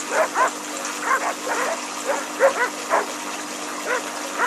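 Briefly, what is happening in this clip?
Aquarium air stone bubbling: a dense, irregular run of short bubbling blips over a steady low hum.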